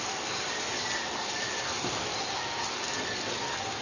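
Eggplant halves frying in hot oil in a frying pan, a steady sizzle.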